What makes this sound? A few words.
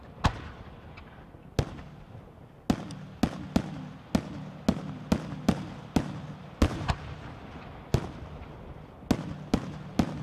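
fireworks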